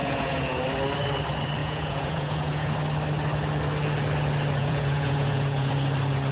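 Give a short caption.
Electric motors and propellers of a small quadcopter whirring, with a steady low hum.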